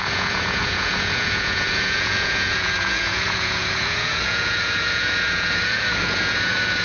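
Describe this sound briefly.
Motor and propeller of a small radio-controlled aircraft, heard through its onboard camera: a steady whine whose pitch rises and falls as the throttle changes, with wind rushing over the microphone in gusts.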